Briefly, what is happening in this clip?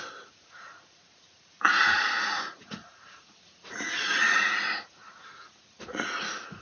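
A man breathing hard under strain during heavy dumbbell curls.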